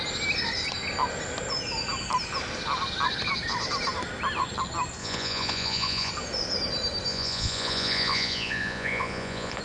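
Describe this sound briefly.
Breeding chorus of toads in the pond: many short clucking calls in quick runs, with high falling chirps repeated over it.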